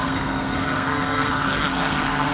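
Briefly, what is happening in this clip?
Large-scale electric RC model helicopter (Vario AS350 Ecureuil) in flight: a steady whine of several held tones from its electric drive and rotors.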